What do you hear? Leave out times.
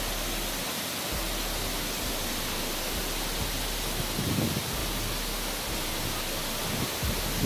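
Waterfall pouring over rocks in several streams: a steady, loud rush of falling water.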